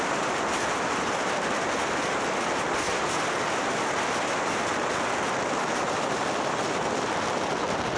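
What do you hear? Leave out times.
Steady rush of wind and road noise on the microphone of a camera mounted on a moving motorbike, holding an even level without change.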